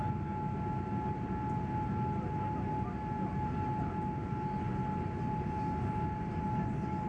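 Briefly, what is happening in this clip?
Cabin noise of a Boeing 787 Dreamliner climbing after take-off, heard from a window seat over the wing: a steady deep roar of engines and airflow with a constant high whine running through it.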